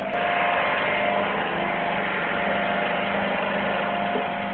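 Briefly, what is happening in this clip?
Engines of heavy-haul tractor trucks running steadily as they move a multi-axle trailer.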